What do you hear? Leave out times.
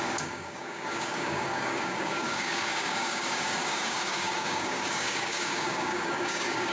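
Tube mill line running with its 40-ton flying cut-off shear: loud, steady clattering machine noise, with a few sharp knocks at irregular intervals.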